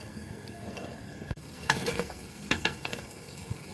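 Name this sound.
cooking utensil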